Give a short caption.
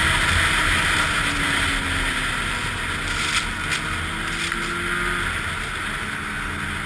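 Snowmobile engine running at trail speed, its pitch rising and falling with the throttle, with wind rushing over the helmet-mounted camera.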